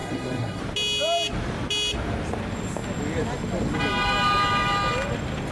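Busy city street: steady traffic noise and a babble of voices, with car horns sounding. There are two short toots about half a second in, then a longer horn blast around three and a half seconds in.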